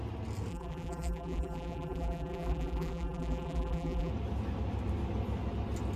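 Tractor engine running at a steady speed, a constant low drone, with a few faint clicks over it.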